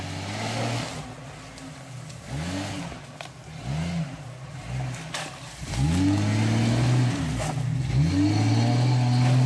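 Off-road 4x4 SUV engine revving in repeated short bursts as it drives through deep mud. From about five and a half seconds in it is held at high revs and is at its loudest, then drops off shortly before the end.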